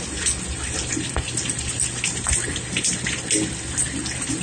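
Heavy rain pouring down: a steady hiss with irregular sharp drips and splashes close by.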